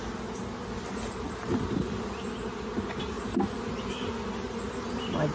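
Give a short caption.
Steady buzzing hum of a mass of honeybees from a package just shaken into a wooden hive, the bees stirred up from the shake.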